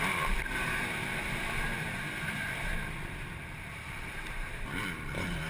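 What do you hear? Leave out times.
Motocross dirt bike engine revving up and down as it is ridden hard around the track, heard close up from a camera mounted on the bike.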